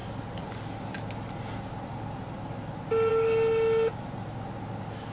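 Outgoing phone call's ringback tone: one steady ring lasting about a second, about three seconds in, while the call waits to be answered, over a steady low hum.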